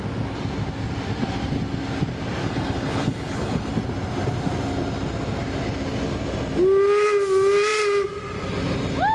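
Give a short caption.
Amtrak GE P42DC Genesis diesel locomotive drawing into the station at the head of its passenger train, its engine running steadily.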